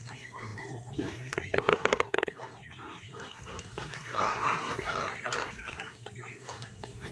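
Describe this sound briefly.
White domestic geese honking on and off as they forage.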